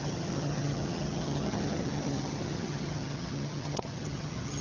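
Steady wind rushing over a phone microphone on a city street with traffic, a vehicle engine humming low in the first couple of seconds. A single sharp click about four seconds in.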